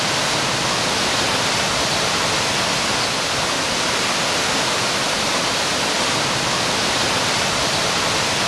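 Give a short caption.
Water cascading over rock steps in a waterfall: a loud, steady rushing.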